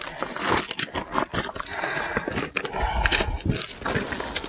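Footsteps crunching and scraping on loose, rolling desert rock and gravel on a steep descent, many short irregular clicks and scrapes, with a low bump about three seconds in.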